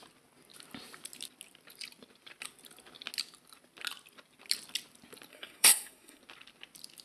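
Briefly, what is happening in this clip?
Close-miked chewing and wet mouth sounds of a person eating mutton curry and rice by hand, with irregular smacks and clicks throughout.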